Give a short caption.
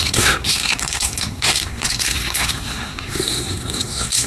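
Cooked clam shells clicking and clinking against each other and against a stainless steel bowl as chopsticks and fingers stir and pick through them.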